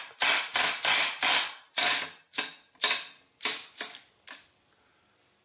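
Small impact wrench hammering in short repeated bursts, about three a second, to undo the 22 mm nut on a Mercedes air pump's clutch pulley. The bursts grow shorter and fainter and stop about four seconds in as the nut comes free.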